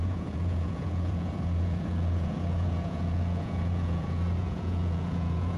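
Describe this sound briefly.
Kubota crawler combine harvester running while cutting rice: a steady engine drone with a low, pulsing hum, growing gradually fainter as the machine moves away.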